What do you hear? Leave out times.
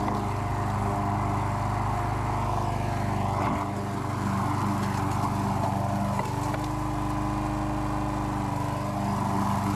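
Troy-Bilt push lawn mower's gasoline engine running steadily as the mower is pushed through grass, cutting it.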